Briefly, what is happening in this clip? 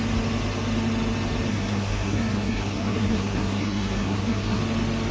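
Refrigerated seafood vending machine's cooling unit humming steadily.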